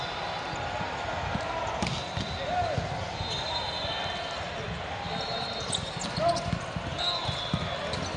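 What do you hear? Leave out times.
Volleyball rally in a busy, echoing sports hall: volleyballs struck and bouncing, with short squeaks of athletic shoes on the court, over a steady wash of crowd voices.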